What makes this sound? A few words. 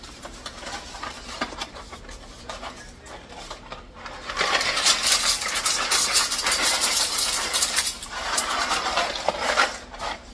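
pasta pouring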